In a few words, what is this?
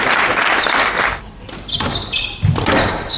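squash match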